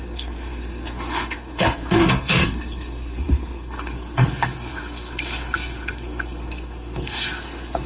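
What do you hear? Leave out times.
Kitchen utensils clacking and knocking against a stainless steel saucepan: a plastic hand lime squeezer handled over the pot.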